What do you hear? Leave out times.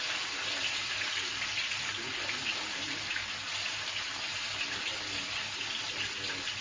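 Chicken meatballs deep-frying in hot oil in a wok: a steady, dense sizzle that slowly gets a little quieter.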